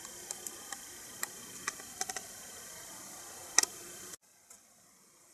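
Handling noise from a small die-cast toy bulldozer turned in the fingers: a scatter of light clicks and taps over a steady hiss, with one louder click about three and a half seconds in. The hiss drops away abruptly shortly after.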